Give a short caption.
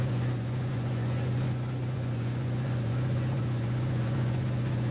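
Motorboat engine running steadily at towing speed, a constant low hum with a rushing wash of water underneath.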